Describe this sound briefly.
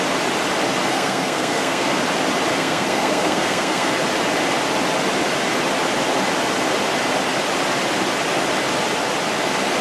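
WashTec rollover car-wash dryer blowers running, a loud steady rush of air with a faint high whine from the fans, as the gantry travels over the car.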